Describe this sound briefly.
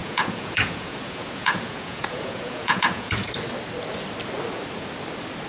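Sparse, quiet clicks of a computer keyboard and mouse: about a dozen single keystrokes and clicks at uneven intervals.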